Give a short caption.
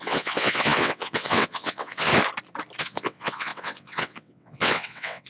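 A trading-card box and its foil pack being torn open by hand.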